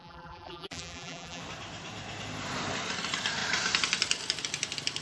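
Motor traffic on a town street heard from a moving vehicle: steady engine and road rumble, with a rapid clatter of engine strokes growing louder about three seconds in.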